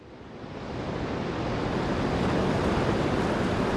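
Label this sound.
sea waves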